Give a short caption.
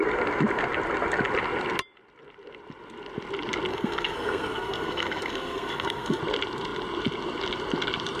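Underwater noise on a diver's camera: muffled rushing and gurgling water with irregular low thumps.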